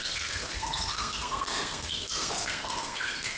Montagnole, France - Quiet atmosphere into the underground mine
Into an underground cement mine, drops are falling into a large lake. It makes a quiet and pleasant sound, with a few reverb as it's a quite big room.
6 June